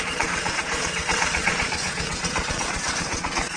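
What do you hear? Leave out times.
Small engine running steadily at idle with a rapid, even firing beat.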